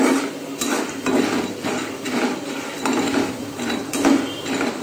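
Flat spatula scraping and stirring popcorn kernels in hot oil in a metal kadai, in repeated strokes about twice a second. The kernels are being lightly roasted with turmeric and salt and have not started popping.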